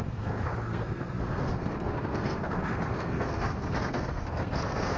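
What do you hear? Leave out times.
Heavy wind buffeting on the microphone of a moving Honda Elite 80 scooter, with the scooter's engine and road noise running underneath.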